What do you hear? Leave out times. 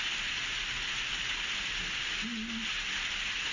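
Steady hiss of rain.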